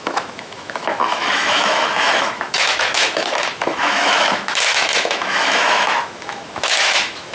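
Handling noise from a canister vacuum cleaner and its hose being moved about on a wooden floor: irregular bursts of rustling and scraping with sharp clicks. The vacuum's motor is not running.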